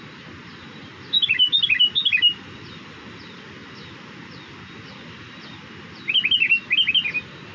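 Sooty-headed bulbul (kutilang) calling: a short burst of quick, bubbly notes about a second in, then another burst about five and a half seconds in.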